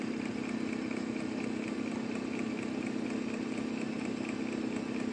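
Sun distributor tester running steadily, its motor spinning a 1967 Oldsmobile 4-4-2 distributor at about 50 distributor RPM for a dwell and advance test: an even, unchanging hum.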